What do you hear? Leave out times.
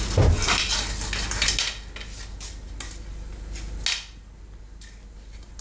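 German shorthaired pointer puppies playing with a brush on a tiled floor.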